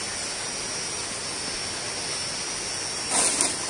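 Steady background hiss with a faint high whine. About three seconds in come a few short rustling knocks as the phone is moved.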